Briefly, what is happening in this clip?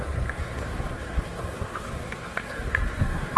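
Water running in a shallow stream over grass.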